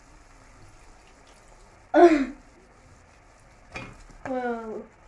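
A child's short wordless vocal sounds: a loud one with falling pitch about two seconds in, and a drawn-out falling one just after four seconds. Between them, a single soft knock as chopped tomato is tipped into a glass bowl of minced meat.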